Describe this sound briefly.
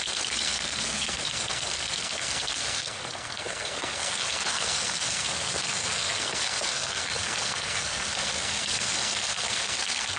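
Whole quails deep-frying in a wok of hot oil, par-fried before the air fryer: dense, steady sizzling and crackling.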